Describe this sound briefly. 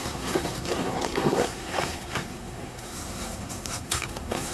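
Dried reformed gym chalk shapes crushed by hand into loose chalk powder: crunching and a soft powdery crumble, with crisp snaps as pieces break, several times.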